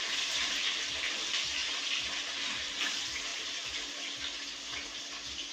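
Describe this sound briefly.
Sliced onions frying in hot oil in a steel kadhai: a loud, dense sizzle that slowly dies down as the oil cools around them.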